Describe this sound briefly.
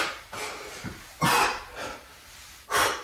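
A person breathing hard through exercise reps.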